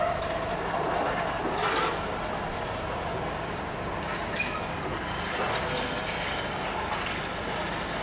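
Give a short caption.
Long-reach demolition excavator's diesel engine running with a steady low hum while its hydraulic crusher breaks up the concrete building.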